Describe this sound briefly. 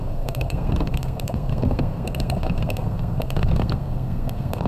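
Typing on a laptop keyboard: quick runs of soft key clicks broken by short pauses.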